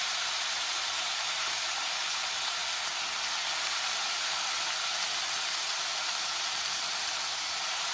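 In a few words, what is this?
frying food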